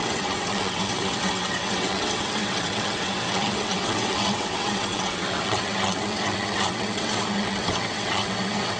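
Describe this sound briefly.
Clicks and knocks of extra ice pieces going into a blender jar and the lid being fitted.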